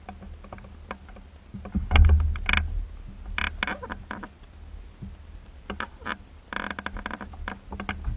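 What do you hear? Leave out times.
Wind gusting over the microphone in irregular surges, with scattered rustles and small knocks; no engine running.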